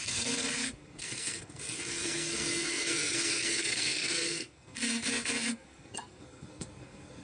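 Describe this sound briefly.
A tool working wood: a scraping hiss with a steady humming tone underneath.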